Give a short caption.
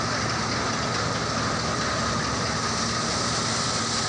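Belt-driven threshing machine running at a steady speed, its pulleys, V-belts and drum turning, with a constant high hum over the machinery noise.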